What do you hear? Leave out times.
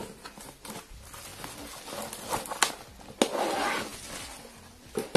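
A cardboard box and its paper and plastic packing being handled and unpacked by hand: rustling, crinkling and scraping, with scattered clicks and a few louder rustles.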